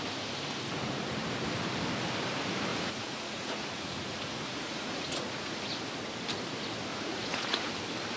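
Steady outdoor background noise, a soft even rush, with a few light clicks and taps in the second half.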